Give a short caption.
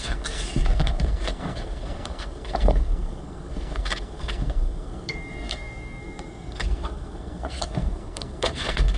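Glossy photobook pages being turned and handled by hand: papery swishes as pages turn, with many small clicks and taps of fingers and nails on the paper and cover.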